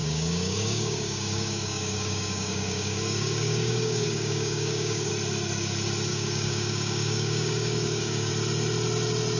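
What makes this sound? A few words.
car engine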